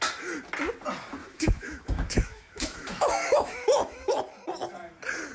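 A fistfight scuffle: a run of sharp thuds from blows and bodies colliding, mixed with short grunts and exclamations, thickest in the middle.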